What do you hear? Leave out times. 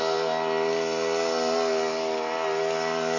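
Case Ingersoll garden tractor engine running at a steady speed with a buzzy note that sounds like a two-stroke, as the tractor drives and turns.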